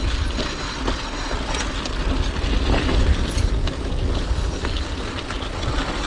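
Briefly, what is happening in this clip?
Mountain bike rolling along a dirt trail: tyres crunching over packed earth and roots while the chain and bike rattle with the bumps, over a steady low rumble.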